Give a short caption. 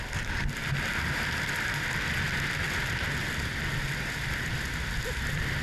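Steady rush of wind on the microphone and the hiss of sliding fast over fresh snow, growing louder over the run.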